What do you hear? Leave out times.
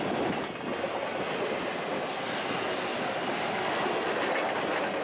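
Freight train of tank cars, gondolas and boxcars rolling past at close range: a steady loud rumble and rattle of steel wheels on the rails.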